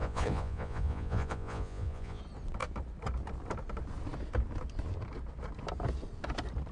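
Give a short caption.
Plastic dash trim cover being pressed and snapped into place on a Toyota 4Runner dashboard.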